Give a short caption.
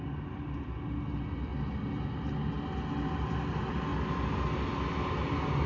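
Norfolk Southern diesel freight locomotives, led by AC44C6M No. 4235, running as the train approaches and passes close by, with a steady engine drone and rumble growing steadily louder.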